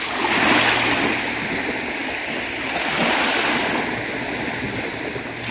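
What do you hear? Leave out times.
Small waves breaking and washing up on the beach.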